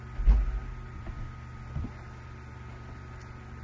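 A dull low thump about half a second in, then two fainter knocks, over a steady electrical hum.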